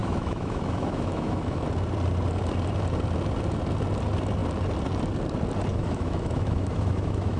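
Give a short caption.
Honda TRX 350 ATV's single-cylinder four-stroke engine running steadily as the quad rides downhill through powder snow, its low drone under a constant loud rush of wind and vehicle noise.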